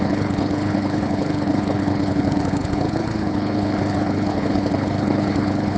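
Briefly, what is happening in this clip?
Briggs & Stratton Classic push-mower engine running steadily at speed.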